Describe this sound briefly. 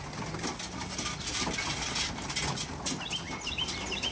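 Young racing pigeons cooing softly in the loft.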